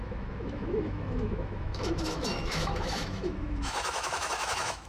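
Racing pigeons cooing in short low calls, with a burst of rapid rustling noise near the end.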